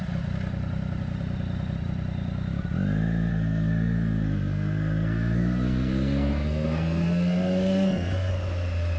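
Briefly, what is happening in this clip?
Triumph Daytona 675's inline three-cylinder engine through an Arrow exhaust, ridden at low speed. The revs climb and drop back repeatedly.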